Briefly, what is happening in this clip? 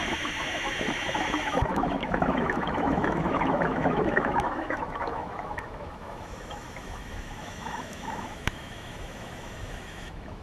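Scuba diver breathing through a regulator underwater: three long stretches of bubbling exhalation, with quieter hissing inhalations between them.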